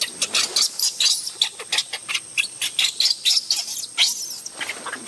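Rapid run of short, high-pitched monkey squeaks and chirps, several a second, over a steady high thin whine.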